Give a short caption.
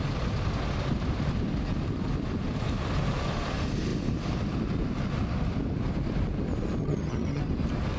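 Steady low rumble of city street traffic with wind buffeting the microphone.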